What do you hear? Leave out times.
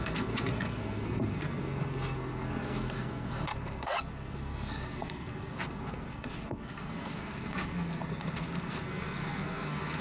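Ford Bronco crawling along an off-road trail: the engine runs steadily at low speed while the body and running gear give off scattered sharp clicks and knocks.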